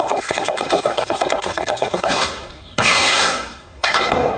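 Cleaver chopping bell pepper into pieces on a wooden cutting board: rapid, evenly spaced knocks that trail off about two seconds in. A short rush of noise follows about three seconds in, and the chopping starts again near the end.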